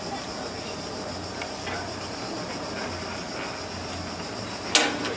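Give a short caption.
Large single-cylinder 1910 National gas engine running slowly.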